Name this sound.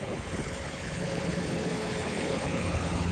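jet engine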